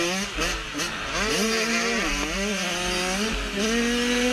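Motocross bike engine heard from onboard, revving hard: its pitch rises and holds several times as the rider accelerates and shifts, dropping off sharply near the end. Wind buffets the microphone underneath.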